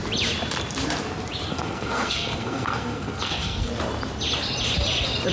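Birds chirping outdoors in short, falling calls repeated every second or so, turning into a busier run of chirps near the end, with a single sharp click about two and a half seconds in. A brief burst of a man's voice comes just before the end.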